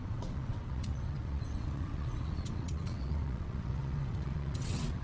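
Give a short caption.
Street traffic: a steady low rumble of passing vehicle engines.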